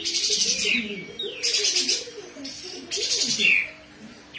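Caged kapas tembak bulbul singing rapid burst phrases ('besetan'): three loud bursts of fast, high chattering notes, each ending in a falling whistled sweep, about a second and a half apart.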